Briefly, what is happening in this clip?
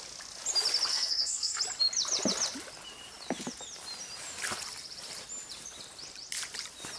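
Songbirds singing in a dawn chorus, with repeated quick trills, and two spells of splashing water.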